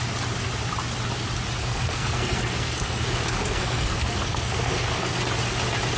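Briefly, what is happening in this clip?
Steady rain falling.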